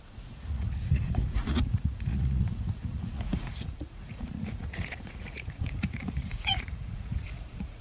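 A pet cat rubbing its fur against the microphone, giving a dull low rumbling with a few faint clicks, and one short meow a little before the end.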